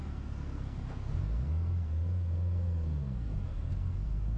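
Subaru WRX engine running while driving. Its low hum rises in pitch and grows louder about one and a half seconds in, holds, then drops back a little after three seconds as the revs ease.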